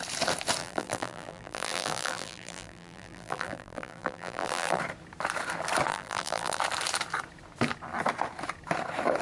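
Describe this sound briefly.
Plastic wrapping crinkling and tearing in irregular bursts as a sealed trading-card box is unwrapped and opened by hand.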